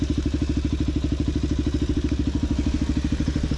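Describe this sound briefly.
Honda 400EX ATV engine running steadily under throttle.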